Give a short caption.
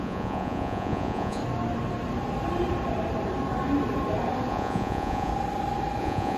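JR West N700 series Shinkansen, 5000-subseries set K3, pulling out of the platform and gathering speed as its cars slide past.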